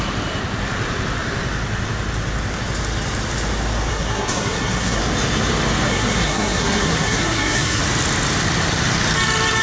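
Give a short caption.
Road traffic heard from a moving motor scooter: a steady engine, road and wind rumble.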